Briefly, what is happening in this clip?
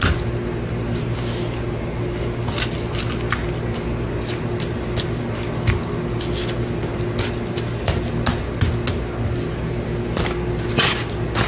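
Banana leaf crinkling and rustling as hands fold and smooth it, with soft pats of fingers pressing damp rice dough flat on the leaf.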